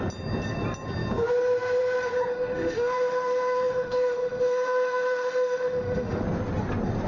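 Steam locomotive whistle of the Cedar Point & Lake Erie Railroad's engine #22 Myron H., one long steady blast of about four and a half seconds, starting about a second in. The train's running rumble comes before it.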